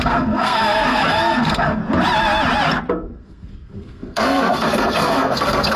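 Starter cranking the 1991 Dodge Ram 250's first-gen Cummins 12-valve turbo diesel inline-six without it firing, the pitch dipping and recovering in a steady rhythm. The cranking stops about two and a half seconds in and starts again abruptly after a pause of over a second; the crew later judge the battery too weak to crank it properly.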